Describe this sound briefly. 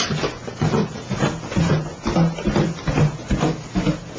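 Footsteps coming down a flight of wooden stairs.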